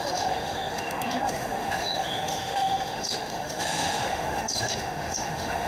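House sparrows chirping in short scattered calls over a steady background of outdoor noise, with a brief rush of noise about four seconds in.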